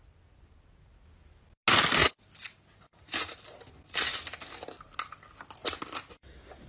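Crunching bites and chewing of a chocolate-coated snack, starting suddenly about one and a half seconds in with a loud bite, then several more sharp crunches over the next four seconds.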